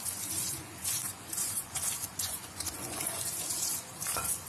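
Thick pepper paste being stirred and mashed with a spatula in a glass bowl: faint, irregular wet squelching with light scrapes against the glass.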